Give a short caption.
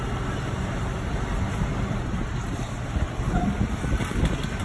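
Diesel engines of refrigerated trucks moving slowly, together with a forklift working nearby.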